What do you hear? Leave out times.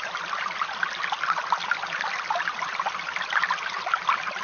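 Steady trickling running water, with a continuous fine crackle and no pauses.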